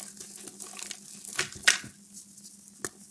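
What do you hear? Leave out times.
Pressed gym chalk balls being squeezed and crushed by hand, crunching and crumbling into powder in irregular crackly bursts, over a faint steady hum.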